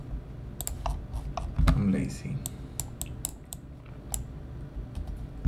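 Computer keyboard being typed on: irregular key clicks, some louder than others, with a short low sound about one and a half seconds in.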